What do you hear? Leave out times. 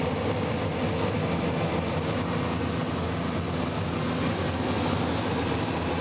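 Steady drone of an aircraft's engines and airflow heard inside the cabin in level flight: a constant low hum of several steady tones over a rushing hiss, unchanging throughout.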